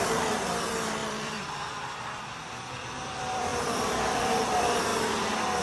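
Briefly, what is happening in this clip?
Several two-stroke racing kart engines running at high revs as karts lap past.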